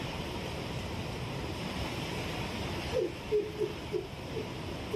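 Steady rushing background noise, with faint, short voice-like sounds from about two and a half seconds in.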